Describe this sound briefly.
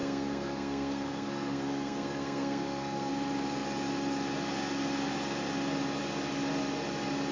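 The diesel engine of an AL20DX compact loader running steadily, heard from its seat. A faint chainsaw cutting at the base of the tree may lie underneath it.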